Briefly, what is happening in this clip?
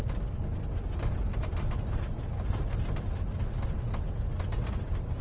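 Motorhome driving along a paved road, heard from inside the cab: a steady low rumble of engine and road noise with frequent small clicks and rattles.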